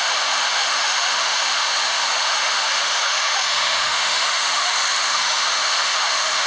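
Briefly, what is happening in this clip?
Steady rushing hiss of water falling at a waterfall, mostly high-pitched with little low rumble, unchanging in level.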